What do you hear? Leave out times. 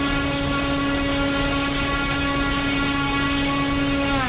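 Turnigy SK4250 650KV brushless outrunner motor turning an 11x7 propeller at full throttle on a 4S battery, about 8,500 rpm.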